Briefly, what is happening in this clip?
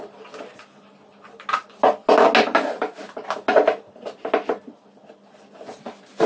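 Handling noise of a leather costrel and cord on a wooden tabletop: irregular scuffs and knocks as the bottle is laid down and slid across the table.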